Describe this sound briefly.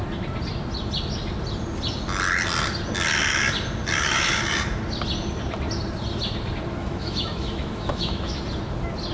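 Crows cawing in short runs.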